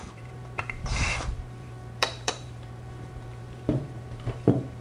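A drill bit briefly scraping round the edge of a hole in a die-cast metal box, deburring it, over a steady low hum. Two sharp metallic clicks follow, then a few duller knocks as the box is handled.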